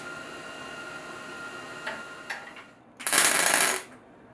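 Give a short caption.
MIG welder laying two tack welds on thin 16–18 gauge sheet-steel strips.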